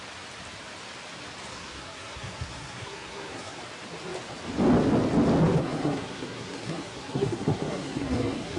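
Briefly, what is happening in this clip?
Steady rain falling on a pitched tarp and the surrounding lawn, a constant hiss.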